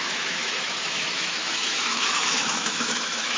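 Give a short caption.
Model train running on its track.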